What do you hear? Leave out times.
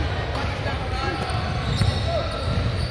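A basketball bouncing on a hardwood gym floor, with several sharp bounces heard over indistinct voices echoing in a large gym.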